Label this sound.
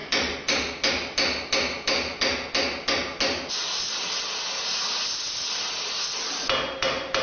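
hammer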